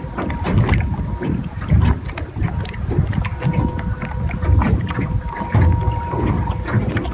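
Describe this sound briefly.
Wind buffeting the microphone in irregular gusts over water noise aboard a small wooden motor yacht. Under it a faint, steady ringing tone from a brass singing bowl holds throughout.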